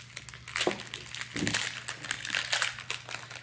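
Foil wrapper of a Pokémon booster pack crinkling and rustling as it is handled and opened and the cards are pulled out, busiest from about half a second in.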